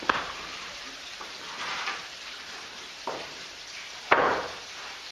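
White pine boards being laid into a welded steel-pipe grow-bed frame: a series of wooden knocks and clatters, the loudest about three quarters of the way through. The sound cuts out abruptly near the end.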